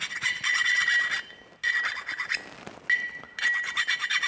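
Hand file scraping across the edges of an aluminum jet-drive impeller in three bouts of quick strokes, with a high metallic ring under them. The file is taking a worn lip off the blade edges.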